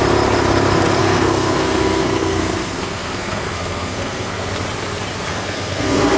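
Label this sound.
motorcycle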